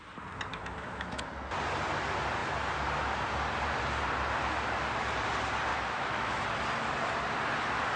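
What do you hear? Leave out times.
Steady rush of road traffic noise from a road below, with no distinct horns or engines standing out.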